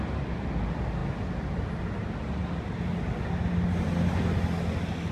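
Steady low rumble and hum, with a short scratchy hiss about four seconds in as a knife slices through the roast duck's crisp skin.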